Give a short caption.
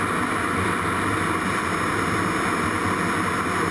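Jet Provost Mk5's Viper turbojet and the rush of air over the canopy, heard from inside the cockpit during aerobatics: a loud, steady noise.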